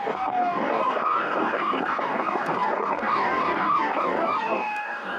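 Emergency vehicle siren: a slowly falling wail that switches about half a second in to a fast repeated up-and-down yelp, then goes back to a steady falling tone near the end. Sharp firework bangs and crackles are scattered throughout.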